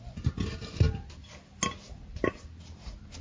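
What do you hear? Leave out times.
Steel trowel scraping and tapping on wet cement and concrete blocks: short scrapes and a scatter of sharp clicks.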